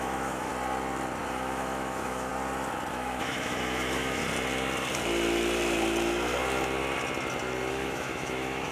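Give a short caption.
AS-Motor AS63 high-grass mower's petrol engine running under load while it cuts tall weeds. Its pitch dips and recovers now and then as the grass loads the blade.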